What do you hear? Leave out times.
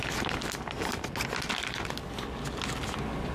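A plastic snack pouch crinkling as it is picked up and handled.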